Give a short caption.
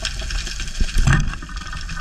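Underwater crackle of many small clicks.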